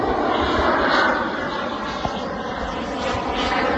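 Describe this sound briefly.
Radio-controlled F-4 Phantom model jet flying a fast pass.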